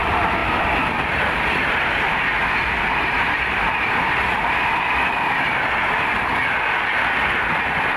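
Indian Railways WAP-5 electric locomotive passing close by at speed, followed by its passenger coaches rushing past. Wheels on rail and rushing air make a loud, steady roar that swells within the first moment as the locomotive goes by.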